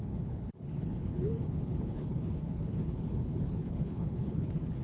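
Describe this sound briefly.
Steady cabin noise of an Airbus A330 airliner in flight: a constant low rush of engine and airflow with a faint steady hum above it, broken by three brief drops in level.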